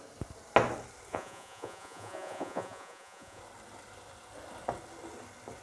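Kitchen clatter: about seven sharp knocks and taps of utensils, the loudest just under half a second in, with a faint frying sizzle between them.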